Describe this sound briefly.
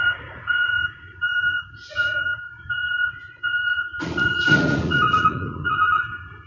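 Front-loader garbage truck backing up.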